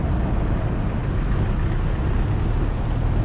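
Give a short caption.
Steady wind noise on a bicycle-mounted camera's microphone while riding, with car traffic passing on the street alongside. The traffic swells a few times as vehicles go by.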